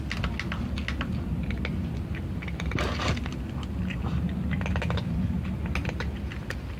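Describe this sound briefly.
Cats crunching dry dog kibble: irregular crisp clicks and crunches.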